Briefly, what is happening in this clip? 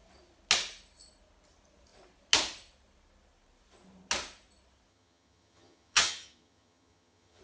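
Nine bo shuriken, Japanese straight throwing spikes thrown without spin, striking a target board one after another.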